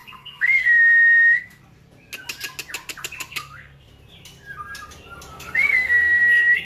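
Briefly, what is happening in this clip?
Young male white-rumped shama (murai batu) singing.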